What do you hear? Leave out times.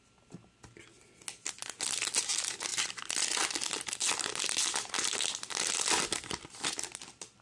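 Foil wrapper of a 2017 Topps Update Series hobby pack crinkling and tearing as it is opened by hand.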